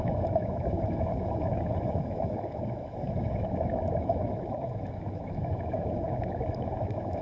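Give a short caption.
Muffled underwater noise heard through a camera's underwater housing.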